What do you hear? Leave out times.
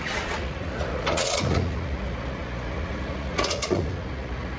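A steady low mechanical hum, like machinery running.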